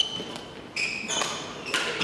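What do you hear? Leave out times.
Badminton rally: rackets sharply striking the shuttlecock at irregular intervals, mixed with players' shoes squeaking and thudding on the court floor.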